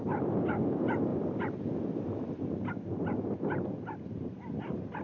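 An animal calling over and over in short, falling yelps, about two a second, over a steady rushing background.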